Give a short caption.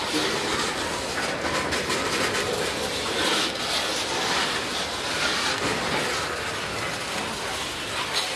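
Freight train tank cars rolling past: a steady clatter of steel wheels on the rails, broken by irregular clicks as the wheels cross rail joints.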